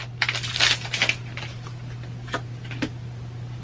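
Foil Pokémon booster pack wrapper crinkling and tearing open in a quick flurry of crackles during the first second and a half, then a few faint clicks of the cards being slid out and handled.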